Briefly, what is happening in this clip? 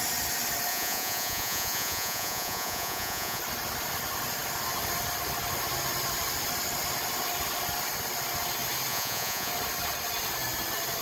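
Case IH 95C tractor's engine running steadily under load while it drives a PTO-powered rotary power harrow through tilled soil.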